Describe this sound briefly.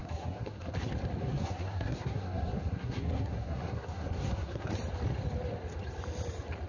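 Yamaha XG250 Tricker's air-cooled single-cylinder engine running as the bike rides a rough dirt forest trail, its revs rising and falling, with knocks and rattles from the bike over bumps.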